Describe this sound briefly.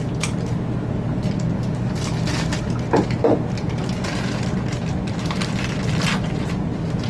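Packaging rustling and crinkling as a Beyblade sticker sheet is taken out.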